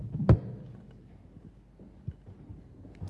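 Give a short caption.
Microphone handling noise: low rubbing rumbles and several sharp knocks as a microphone is picked up and set in place.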